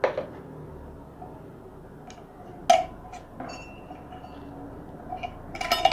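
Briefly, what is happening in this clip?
Small metal clicks and clinks as the parts of an aluminium gravity-feed paint spray gun are handled while it is taken apart.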